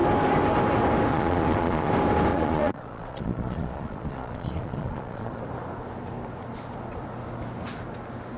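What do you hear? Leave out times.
Street ambience, steady and fairly loud: road traffic with a noisy haze and a faint steady hum.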